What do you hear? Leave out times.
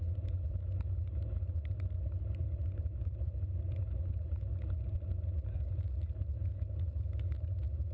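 Steady low rumble of wind buffeting and road noise picked up by a handlebar-mounted GoPro while cycling at speed.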